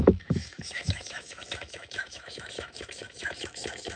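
Slime being handled and stretched by hand: a quick, irregular run of small wet clicks and crackles, after a few louder knocks in the first second.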